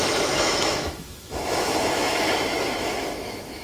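A woman taking deep, audible breaths: two long breaths of about two seconds each, the second fading away.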